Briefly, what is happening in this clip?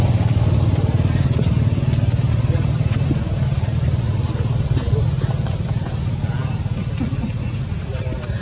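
A motor vehicle's engine passing.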